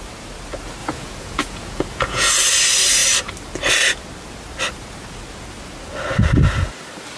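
Person smoking a blunt: a few faint lip smacks while drawing on it, then a long hissing exhale of smoke, a shorter breath about a second later, and a short low throaty sound near the end.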